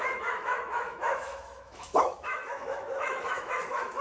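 American pit bull terrier whining in repeated pitched calls, with one short, loud yelp about one and a half seconds in: an excited dog jumping at the gate.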